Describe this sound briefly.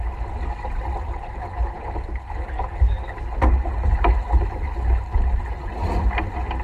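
Wind buffeting the microphone over the wash of water along a sailboat's hull as it sails, with scattered sharp clicks and knocks from gear on deck.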